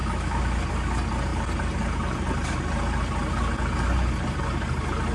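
Off-road vehicle's engine running steadily, a constant low hum with a noisy rush over it.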